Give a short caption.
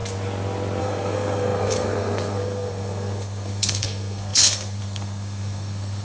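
Footsteps of a woman coming down a concrete stairwell and out of the doorway: scattered sharp clicks and scuffs.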